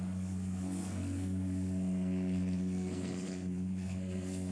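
A motor vehicle engine running close by, a steady low hum that rises in pitch about a second in as it revs up.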